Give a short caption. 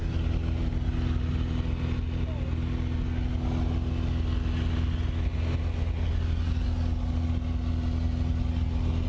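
Steady engine drone of a light propeller plane, heard from inside the cabin while it climbs to jump altitude, holding an even pitch throughout.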